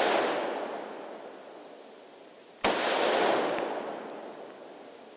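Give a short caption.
Ruger Mini-14 semi-automatic rifle firing.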